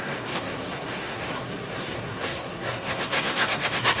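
A hand being wiped off: faint rubbing strokes, which speed up into a quick run of short rubs near the end.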